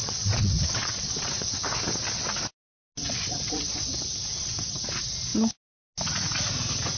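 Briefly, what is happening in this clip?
A steady, high-pitched drone of insects.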